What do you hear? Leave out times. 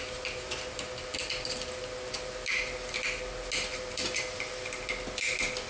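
Small plastic CCFL lamp connectors being pushed onto their sockets on an LCD TV's backlight inverter board: faint, irregular clicks and taps over a faint steady hum.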